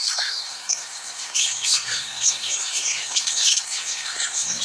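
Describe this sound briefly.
A flock of budgerigars chirping and chattering, many short high calls overlapping throughout.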